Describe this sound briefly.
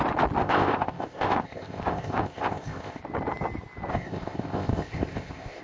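Wind buffeting the microphone in uneven gusts.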